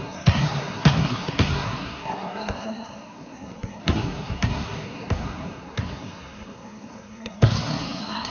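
A volleyball bounced on the gym floor several times, about one or two bounces half a second in two short runs, then a sharper hit near the end as the ball is served, with background voices in the hall.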